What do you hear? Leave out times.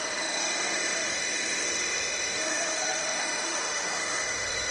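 Makino KE55 CNC toolroom mill's spindle spinning up and running at speed with a steady, high-pitched whine of several tones.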